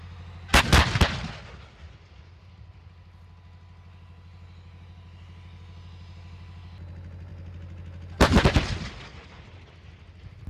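Two short bursts of heavy gunfire about seven and a half seconds apart, each several shots in quick succession with a ringing tail. A steady low engine hum runs underneath.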